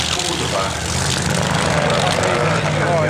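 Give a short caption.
Fuel funny car engines: supercharged nitromethane V8s. They idle steadily.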